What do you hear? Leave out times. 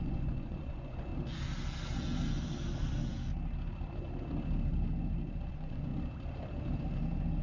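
Boat engine running with a steady low rumble.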